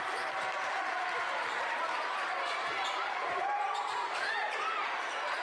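A basketball dribbled on a hardwood gym floor, with short sneaker squeaks, over a steady din of crowd voices.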